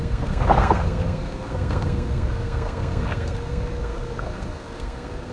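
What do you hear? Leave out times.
Electric fish-shocker giving off a steady, slightly wavering whine at one pitch.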